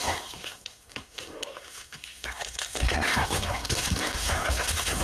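A German Shepherd moving about on dry pine needles: rustling, crackling steps. They get louder and busier, with dull thuds, from about three seconds in.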